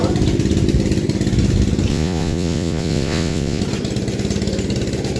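A small engine running steadily at an even speed, with people's voices over it.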